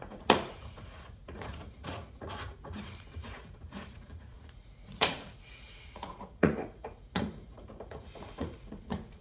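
Metal bathtub drain stopper parts and a screwdriver clicking and knocking against the drain as the stopper is put back together: a few separate sharp clicks, the loudest about half a second in and three more between four and a half and seven and a half seconds in, with lighter ticks between.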